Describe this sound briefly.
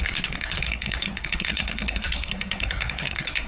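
Continuous typing on a GMMK Pro custom mechanical keyboard built with tactile Boba U4T switches lubed with Tribosys 3203, an FR4 plate, plate and case foam, and Akko ASA keycaps: a steady stream of keystrokes broken by a few brief pauses.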